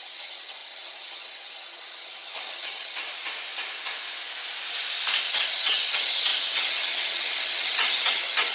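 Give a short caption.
JR Freight EF210-300 series electric locomotive running light past at low speed.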